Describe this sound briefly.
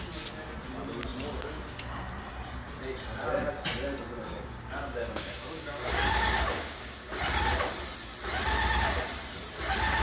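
Graco SaniSpray HP 65 airless disinfectant sprayer in use.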